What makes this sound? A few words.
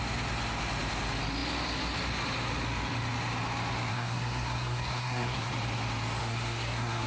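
siren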